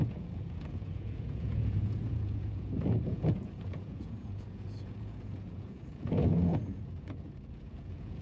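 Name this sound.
windshield wipers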